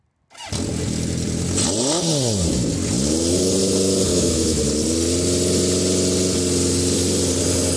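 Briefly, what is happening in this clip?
Honda CB750F four-cylinder engine, bored out to 836 cc.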